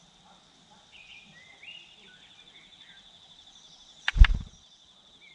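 A sudden loud flutter with a low thump about four and a half seconds in, the white-tailed robin's wings as it flies off its ground nest. Behind it, a steady high insect trill and a few short bird chirps.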